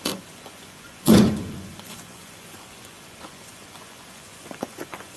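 A pickup truck's door slammed shut: one sharp bang about a second in that rings briefly, after a couple of lighter knocks. A few light steps on stony ground follow near the end.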